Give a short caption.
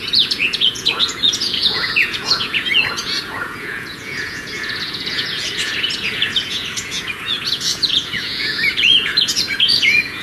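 Small birds chirping and calling almost without pause around a fieldfare nest with gaping nestlings: many quick, high, sliding notes.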